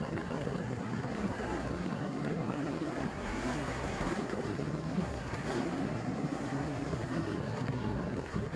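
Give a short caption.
Steady rush of wind over the onboard camera's microphone on a Quanum Observer model plane, gliding with its motor throttled off.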